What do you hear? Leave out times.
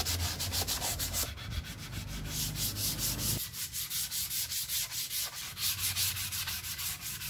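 Sanding wood.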